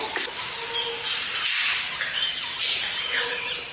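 Steady high-pitched insect drone, with several short rustling noises, the loudest a little before halfway, and a few faint bird chirps.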